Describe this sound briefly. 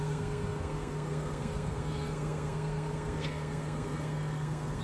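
75 hp Honda four-stroke outboard motor running steadily at speed while towing a tube, its pitch holding even, over the rush of water in the wake.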